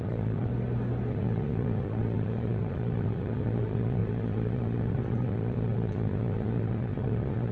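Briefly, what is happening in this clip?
Steady low hum with an even hiss over it, like a fan or appliance running, unchanged throughout; a couple of faint ticks late on.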